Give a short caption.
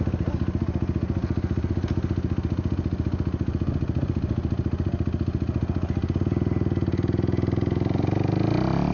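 Suzuki LT-R450 quad's single-cylinder four-stroke engine running steadily at low revs with an even, fast pulse.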